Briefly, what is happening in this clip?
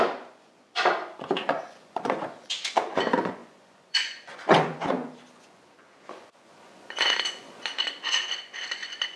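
Metal tools and parts being handled and set down: a string of knocks and thuds mixed with short metallic clinks that ring briefly.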